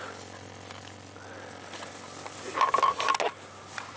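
Handling noise and rustling from a handheld camera being moved outdoors, over a low steady background, with a short louder burst of rustling and scraping about three seconds in.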